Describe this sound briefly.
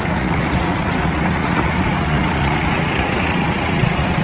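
Engines of several go-karts running as the karts lap the track: a steady, even drone with no clear revving up or down.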